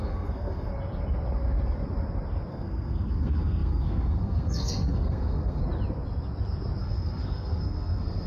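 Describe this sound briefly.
Outdoor park ambience: a steady high drone of insects over a low rumble.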